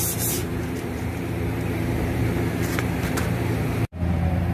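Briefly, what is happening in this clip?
Hand sanding with 400-grit sandpaper on a primed panel, with quick rasping strokes, and after a cut black lacquer being mixed in a container.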